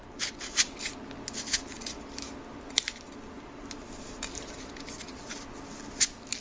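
Foam pipe wrap covered in painter's tape being worked inside an AR-15 handguard: irregular rubbing, scraping and small clicks as the jig wedges into a pressure fit.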